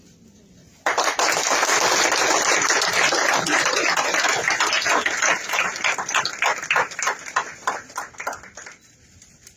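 Audience applauding: the applause starts suddenly about a second in, thins into separate claps in the second half, and dies away about a second before the end.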